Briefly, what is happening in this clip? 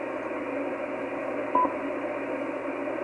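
Icom IC-756 Pro III transceiver playing a steady hiss of receiver band noise through its speaker, with short high beeps from its front-panel keys as its menus are stepped through.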